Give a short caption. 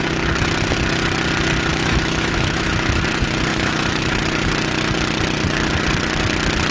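Honda cruiser motorcycle engine running at a steady pace, with wind and road noise that swells and eases from time to time.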